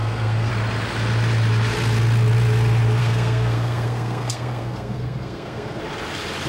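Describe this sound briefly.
A 4x4 vehicle's engine running with a steady low hum, with tyre noise on a sandy track.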